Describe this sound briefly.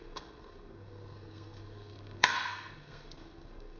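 Small metal and plastic parts of the oven's electrics being fitted: light ticks and five louder, sharp clicks as spade connectors are pushed onto switch and thermostat terminals and an indicator lamp is snapped into the control panel.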